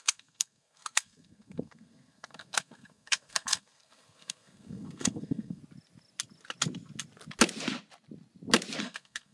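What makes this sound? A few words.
rifle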